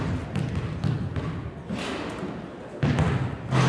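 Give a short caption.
Basketballs bouncing with sharp thuds on a gym floor over steady background chatter.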